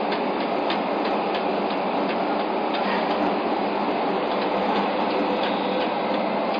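JR Kyushu 305 series electric train running at speed through a subway tunnel, heard from inside the car: a steady, loud roar of wheels on rail with faint, irregular clicks.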